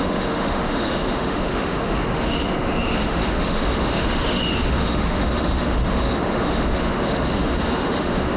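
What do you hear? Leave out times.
Steady low wash of ocean surf, swelling now and then, under a dawn bush chorus of many tiny high chirps.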